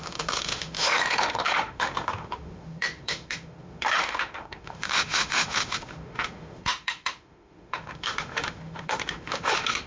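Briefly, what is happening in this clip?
Velcro joins on plastic toy fruit tearing apart in a series of short rasping rips, with the plastic pieces clicking and knocking between them.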